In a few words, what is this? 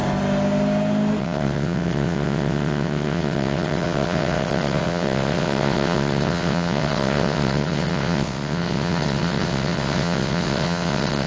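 car engine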